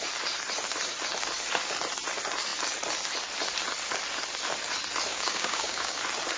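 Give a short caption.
Steady rain falling on a surface, an even hiss with a dense, fine crackle of drops, serving as the audible bed of a silent subliminal track.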